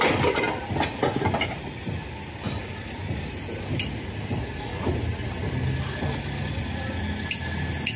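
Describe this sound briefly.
Scrap metal pump and motor housings clanking and clinking as they are picked through by hand.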